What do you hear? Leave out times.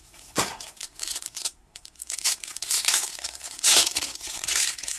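Plastic and foil wrapping of a sports trading card box and pack being torn open and crinkled by hand, in irregular crackles.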